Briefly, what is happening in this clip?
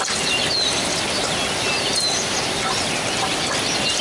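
Steady rain falling, with sharp drip clicks here and there, while many small birds chirp and twitter with quick high calls.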